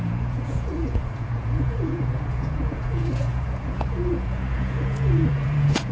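Pigeons or doves cooing, a string of short, soft coos about once a second over a steady low hum. A single sharp click about five and a half seconds in.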